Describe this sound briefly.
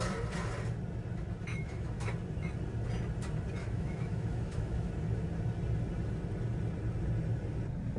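Wooden spatula stirring spinach in a nonstick wok and lifting it onto a plate.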